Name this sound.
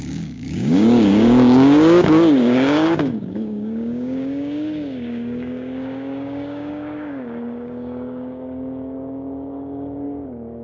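car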